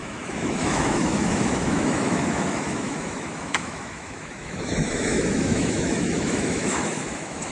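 Sea surf breaking and washing up a pebble beach, swelling twice, the second surge starting about five seconds in. A single sharp click sounds a little before four seconds in.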